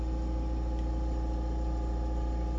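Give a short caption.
Steady electrical hum made of a few steady tones.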